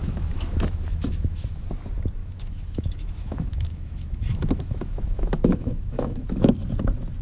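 A netted redfish flopping in a landing net on a plastic kayak: irregular knocks, slaps and splashy patter as net and fish come aboard, over a steady low rumble.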